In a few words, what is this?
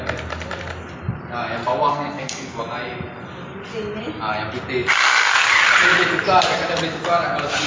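drill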